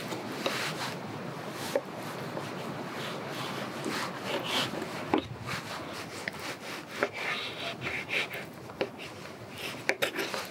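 A knife drawing through a raw salmon fillet on a wooden cutting board: soft slicing and scraping strokes, with occasional sharp taps as the blade meets the board.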